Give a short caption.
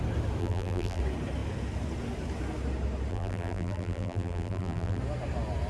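Busy city street traffic: car engines and tyres running past.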